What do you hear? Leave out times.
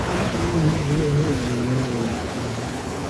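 Surf washing in and wind buffeting the microphone.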